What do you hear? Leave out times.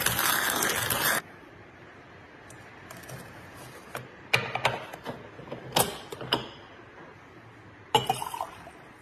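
Old wooden-box hand-crank coffee mill grinding coffee beans.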